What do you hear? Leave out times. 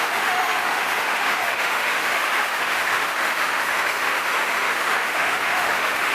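A large audience applauding steadily, with a few faint voices in it.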